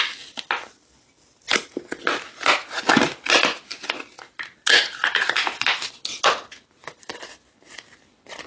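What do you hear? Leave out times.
Glued leather skin of a Polaroid SX-70 being peeled from its thin aluminium backing: the adhesive crackles and tears in irregular bursts of clicks and rasps, with a few short pauses.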